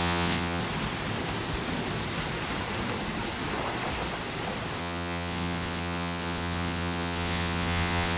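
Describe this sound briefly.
Strong wind and ocean waves on a tropical beach: a steady rushing noise of surf and wind through palm trees, with gusts swelling briefly now and then.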